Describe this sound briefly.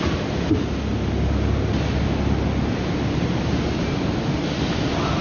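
Steady rushing noise with a low machine hum.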